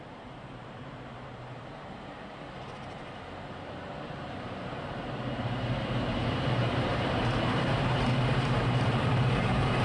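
Freightliner Class 66 diesel locomotive 66413 approaching and passing at speed with a container train: a steady low diesel engine drone and rail noise growing louder over several seconds, then holding level as the locomotive draws alongside.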